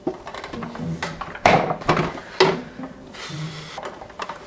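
Household handling noises: two sharp knocks about a second apart, a door or cupboard being shut, among lighter clicks.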